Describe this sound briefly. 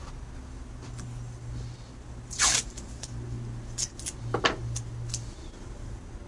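Masking tape pulled off a roll and torn into strips: several short, sharp rips, with a low steady hum underneath.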